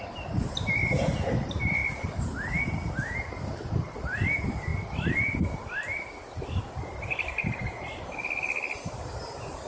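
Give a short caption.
Birds chirping and calling over and over in short notes, trills and falling whistles, over a steady high insect drone. A few brief low thumps stand out.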